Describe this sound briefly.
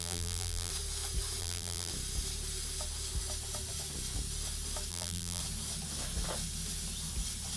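Airbrush spraying a basecoat of paint.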